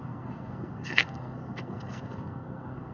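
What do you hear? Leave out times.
Scattered footsteps or scrapes on gravel.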